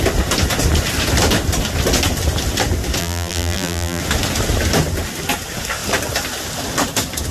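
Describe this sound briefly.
Hailstorm with heavy rain: a steady hiss of rain with dense, irregular clicks of hailstones striking the ground and nearby objects.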